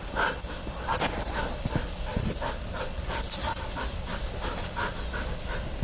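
Two dogs jaw-wrestling in play, with soft dog noises and scattered quick clicks and snaps, the loudest about a second in.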